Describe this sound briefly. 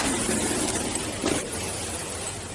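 Patrol car running: a steady engine hum under a wash of road or cabin noise, with a few faint clicks, easing off slightly in level.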